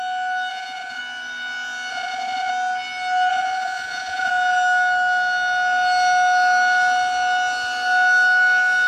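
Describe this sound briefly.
Federal Signal 2001-130 outdoor warning siren sounding one steady tone for a tornado drill. As its horn rotates, the sound swells and fades.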